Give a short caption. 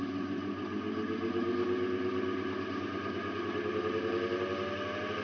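3 HP Lancashire three-phase induction motor running on single-phase 230 V through a capacitor, winding slowly up to speed.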